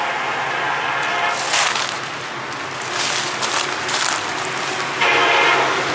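Approaching diesel freight locomotive's air horn sounding two long blasts about five seconds apart, a crossing warning as the train nears a road grade crossing. Several short hissing bursts come between the blasts.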